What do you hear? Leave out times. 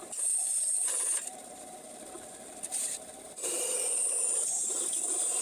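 Band saw running and cutting a curve through a wooden board, the blade rasping steadily through the wood. The sound drops away and comes back abruptly several times.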